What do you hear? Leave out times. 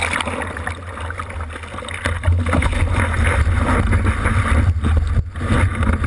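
Sea water rushing and splashing against a board-mounted action camera while a surfer paddles and rides a wave, with a heavy low rumble of water and wind buffeting the microphone and many sharp splash cracks.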